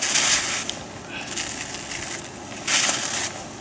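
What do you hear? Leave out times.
Snow being packed into a soft plastic water bottle by gloved hands: crunching snow and crinkling plastic in a few short bursts.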